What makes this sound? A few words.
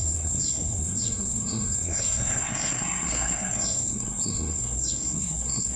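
rooster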